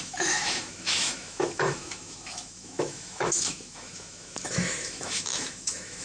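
A toddler sucking on a lemon wedge: short, scattered mouth smacks and clicks, about one every second or so.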